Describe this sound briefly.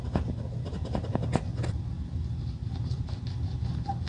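Cotton swab scrubbing along the stitching and around the lace eyelets of a white leather sneaker upper.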